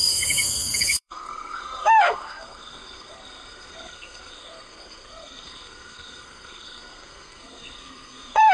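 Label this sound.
owl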